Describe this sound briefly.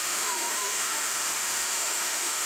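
ORPAT mixer grinder's motor running at full speed with its small stainless-steel dry-grinding jar, grinding a dry ingredient into a fine powder. A loud, steady whine runs over the noisy rush of the grinding.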